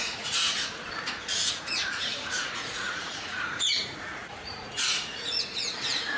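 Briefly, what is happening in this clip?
A large flock of rose-ringed parakeets feeding together, keeping up a constant chatter of harsh screeches and squawks.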